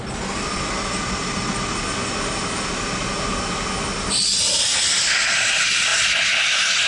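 A CNC milling machine running with a steady hum and faint whine. About four seconds in, a compressed-air blow gun starts a loud, steady hiss, blasting aluminum chips off the vise.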